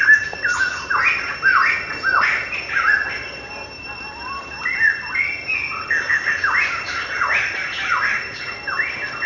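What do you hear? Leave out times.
Small birds chirping and twittering continuously in a busy chorus of short, quick notes, over a faint steady high-pitched tone.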